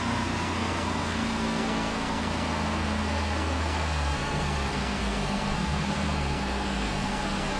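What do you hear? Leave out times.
Turbocharged Volvo B230 FK four-cylinder engine running loud and sustained on a chassis dynamometer during a power run, its boost raised to about 0.8 bar by a T-piece in the wastegate line.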